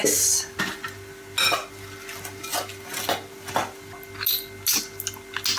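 Kitchen clatter: a scrape as chopped lettuce is pushed off a wooden cutting board into a glass bowl, then a series of separate knocks and clinks of a knife and dishes against the board and the steel counter. A faint steady hum runs underneath.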